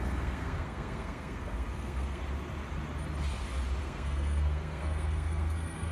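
Street traffic dominated by the low, steady diesel drone of a New Flyer D60HF articulated bus, with a short hiss about three and a half seconds in.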